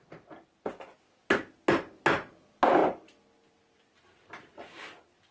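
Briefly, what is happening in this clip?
Hammer taps driving a steel spindle bearing the last bit onto a lathe spindle shaft held in a vise: light clicks.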